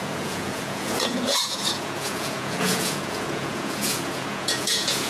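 Metal spatula scraping and clinking against a ceramic serving dish as a thick fish curry is spooned out, with a few sharp clinks; the loudest come about a second in and again near the end.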